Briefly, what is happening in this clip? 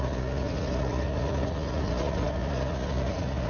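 Engine of a small open farm utility vehicle running steadily as it drives across grass, heard from on board.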